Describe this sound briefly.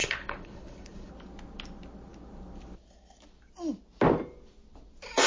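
Small kitchen handling sounds.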